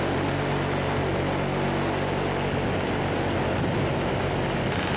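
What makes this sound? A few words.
machine gun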